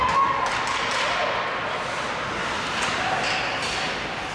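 Indoor youth game noise in a large hall: a steady din of crowd and players with several sharp thuds and knocks from play.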